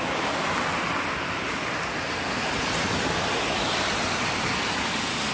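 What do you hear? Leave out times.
Street traffic on rain-wet asphalt: tyres hissing past.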